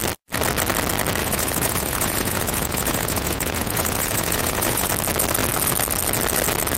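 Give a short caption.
Helicopter cabin noise in flight: the engine and rotor running steadily, loud and rushing.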